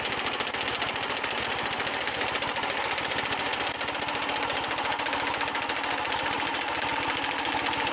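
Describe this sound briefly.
Two-wheel tractor's small petrol engine running steadily under load while its 130 cm reciprocating cutter-bar mower cuts tall meadow grass, giving a fast, even mechanical chatter.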